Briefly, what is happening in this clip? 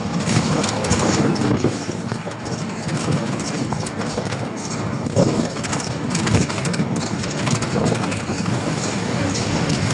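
Steady road noise and rattling from riding in an open vehicle, with frequent small knocks and jolts.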